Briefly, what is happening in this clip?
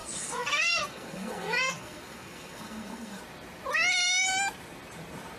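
Cat meowing.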